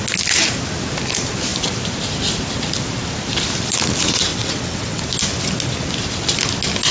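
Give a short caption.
Clear adhesive tape being pulled off a desk tape dispenser and torn on its cutter, mixed with paper crinkling as the tape is pressed onto a folded paper boomerang. The sound is irregular short snaps and crackles.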